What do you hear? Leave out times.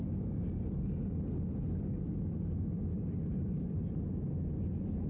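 Jet airliner heard from inside the passenger cabin while moving on the runway: a steady, loud, deep rumble of engines and rolling.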